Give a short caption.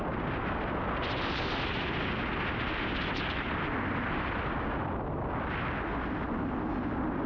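Loud, steady rush of wind buffeting the microphone, with road noise, while travelling along a paved road at speed.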